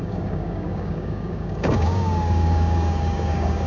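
Vehicle interior running sound: a steady low engine rumble. About two seconds in there is a click, then the rumble grows louder with a steady high whine over it, and another click comes near the end.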